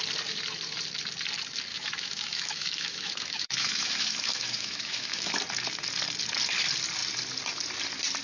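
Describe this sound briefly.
Chicken feet deep-frying in hot oil: a steady sizzle with frequent sharp pops and crackles.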